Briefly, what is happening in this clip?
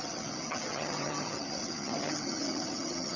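JCB 3DX backhoe loader's diesel engine running steadily while the backhoe digs and dumps soil, with scattered sharp clanks and knocks from the bucket and the earth it moves.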